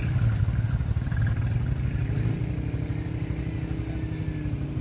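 Motorcycle engine running steadily while the bike rides along the road, a continuous low drone. A steady higher tone joins it from about halfway through.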